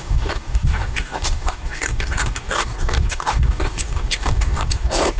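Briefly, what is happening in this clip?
Close-miked mukbang eating of saucy braised eggplant and chicken with chopsticks.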